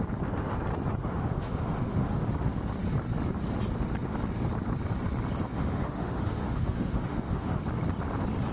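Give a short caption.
Wind buffeting the microphone over the steady rumble of a vehicle driving along a road, with a faint steady high whine above it.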